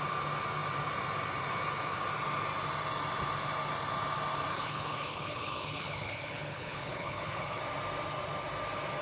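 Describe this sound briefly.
Hot air rework gun blowing steadily, its fan giving a steady whine over the rush of air, as it heats a circuit board to desolder a faulty chip.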